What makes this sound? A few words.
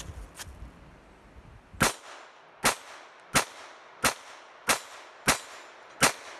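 pistol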